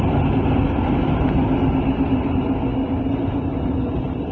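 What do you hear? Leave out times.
ChME3 diesel shunting locomotive, its six-cylinder diesel engine running with a steady low note as it approaches, passes close by and moves away.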